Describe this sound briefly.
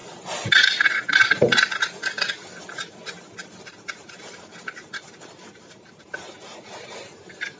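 Plywood jig pieces and metal hardware handled on a wooden workbench.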